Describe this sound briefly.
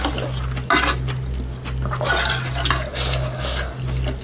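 Close-up eating sounds: chewing mouthfuls of Spam kimchi stew with rice.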